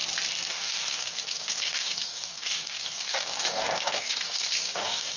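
Water running off a Jeep hardtop and spattering onto the driveway, a steady hissing patter of splashes and drips, as the top is washed down by hand.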